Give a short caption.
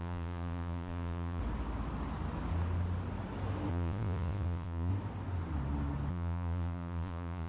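Steady city street traffic noise.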